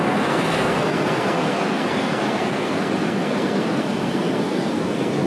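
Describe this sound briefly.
Ocean surf on the beach.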